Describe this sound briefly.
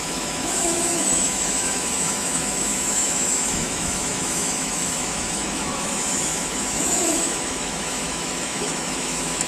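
JFY CNC press brake running with a steady mechanical hum from its hydraulic drive while sheet-metal parts are bent, with a few short knocks spread through it.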